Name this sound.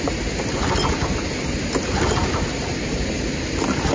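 recoil starter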